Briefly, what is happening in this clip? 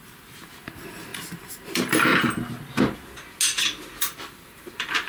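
Metal AR-15 rifle parts clinking and knocking as the scoped upper receiver is picked up and handled.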